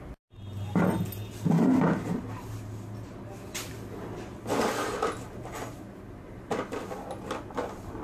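Handling noise as parts and tools are moved about, with the loudest knocks about 1 and 2 seconds in, another about 5 seconds in, and light clicks and rattles near the end, over a steady low hum.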